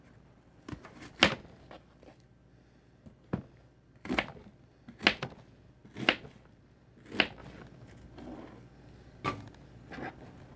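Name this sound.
knife cutting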